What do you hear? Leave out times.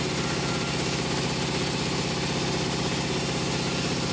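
Plywood veneer peeling machine (rotary lathe) running steadily as a log is peeled, a constant machine drone with a fast low throb underneath.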